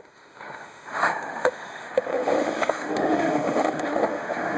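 Skateboard wheels rolling down an asphalt hill: a rough rolling rumble that starts about a second in and grows steady as the board picks up speed, with scattered clicks from the pavement.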